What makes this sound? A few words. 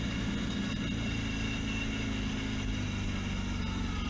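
ATV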